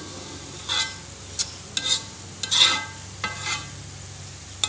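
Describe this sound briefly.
Sliced shallots deep-frying in oil in a wok with a steady faint sizzle, while a metal spatula stirs them, knocking and scraping against the wok at irregular moments.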